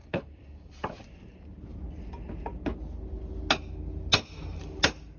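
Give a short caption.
A hammer knocking at weathered deck lumber while a deck is pried apart.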